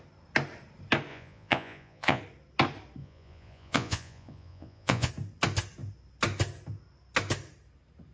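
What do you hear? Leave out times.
Pneumatic nail gun firing over and over into the wooden panels of a subwoofer cabinet.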